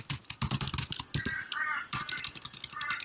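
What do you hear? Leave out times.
Typing on a computer keyboard: a steady run of quick key clicks, with a faint voice murmuring between them.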